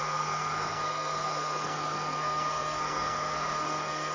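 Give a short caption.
Nankai electric heat gun running steadily, blowing hot air with a steady low hum and a high whine over the rush of its fan.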